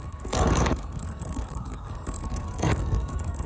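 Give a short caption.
Steady road and tyre noise from a car driving at motorway speed, heard from inside the cabin, broken by three short whooshing bursts.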